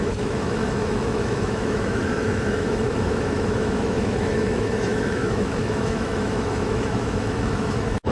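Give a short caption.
Steady mechanical hum, with a few brief clicks and knocks as metal-cased hybrid battery modules are handled and lifted out.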